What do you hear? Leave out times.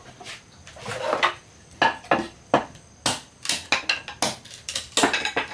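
Irregular clinks and clatters of dishes and metal utensils being handled, many short sharp knocks, some ringing briefly.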